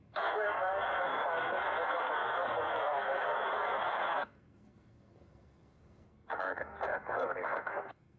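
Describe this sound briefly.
Air traffic control radio chatter.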